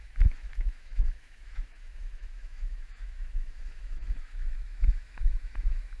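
Wind rumbling on a body-worn camera's microphone, with irregular heavy thuds of the wearer's footfalls, sparser in the middle and coming faster again near the end.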